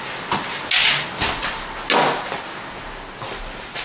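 A few sudden household knocks and bumps, the loudest a little after two seconds in, with another sharp one about a second in.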